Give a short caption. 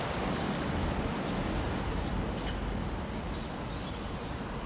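Steady rumble of traffic on the expressway bridge overhead, with faint high bird chirps here and there.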